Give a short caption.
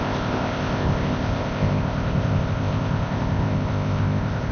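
Crawler combine harvester running steadily as it cuts and threshes rice, a close, loud engine drone.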